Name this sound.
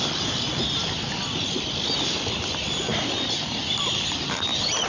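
seabird colony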